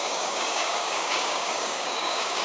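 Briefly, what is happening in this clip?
N700 series Shinkansen train running along a concrete viaduct: a steady rolling noise of the wheels on the rails, with faint clicks over the rail joints and now and then a faint high wheel squeal.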